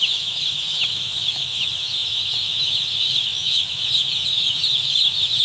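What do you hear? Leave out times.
Thousands of newly arrived broiler chicks peeping together in a dense, steady chorus, with a faint low hum underneath.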